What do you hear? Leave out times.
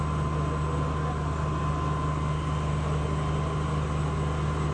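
Fire engine's engine running steadily at the scene, driving its pump to supply the hose line. It makes a constant low drone with a steady high whine on top.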